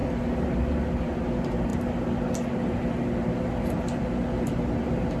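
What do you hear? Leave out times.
Steady mechanical room hum, like a fan or air-conditioning unit, with a constant low tone. A few faint small ticks from handling a lipstick are scattered through it.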